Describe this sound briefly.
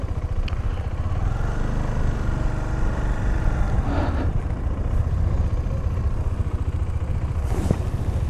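KTM 390 Adventure's single-cylinder engine running as the motorcycle rolls slowly over gravel, its revs rising and falling a few times.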